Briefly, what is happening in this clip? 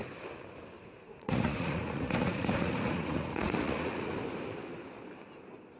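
Aerial fireworks shells bursting.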